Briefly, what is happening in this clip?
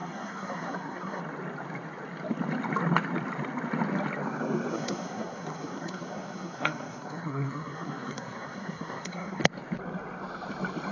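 Muffled underwater bubbling and gurgling from scuba divers' exhaled regulator bubbles, heard through an underwater camera housing, rising and falling in uneven surges.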